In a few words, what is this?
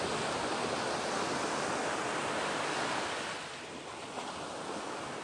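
ocean waves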